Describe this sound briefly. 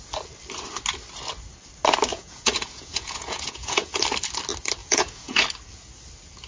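Fishing gear being packed away by hand.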